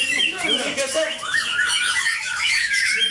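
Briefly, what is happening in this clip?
Caged white-rumped shamas (murai batu) singing, several birds at once. Fast chirps, whistles and trills overlap without a break.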